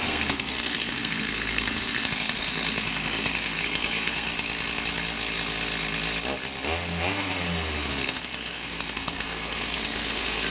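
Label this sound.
chainsaw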